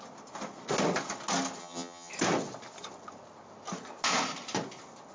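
Several separate metal knocks and clanks, about four over a few seconds, as scrap microwaves are broken apart.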